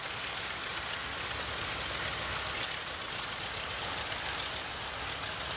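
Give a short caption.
The Mitsubishi A6M Zero fighter's Nakajima Sakae 14-cylinder twin-row radial engine idling steadily on the ground, propeller turning.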